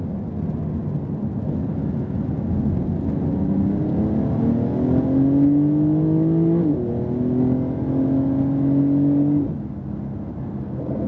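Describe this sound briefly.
Porsche 911 Turbo S twin-turbo flat-six heard from inside the car under acceleration on track.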